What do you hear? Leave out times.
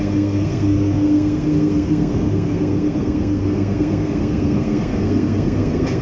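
RER MI79 electric train pulling out of a station and accelerating away.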